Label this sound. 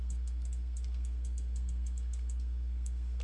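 computer mouse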